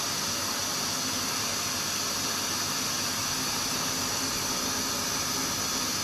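Steady, even hiss of FM radio static from a 1979 Rotel RX-304 stereo receiver's tuner, with no station coming through.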